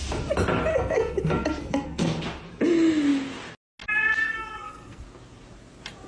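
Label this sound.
cat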